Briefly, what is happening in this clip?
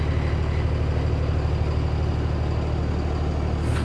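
Cummins ISB 5.9-litre inline-six turbodiesel of a Thomas school bus idling steadily, heard from inside the bus at the front.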